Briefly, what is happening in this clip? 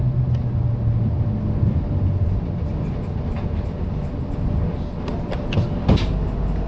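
Electric tram moving along its street track, heard from inside the car: a steady rumble of wheels on the rails.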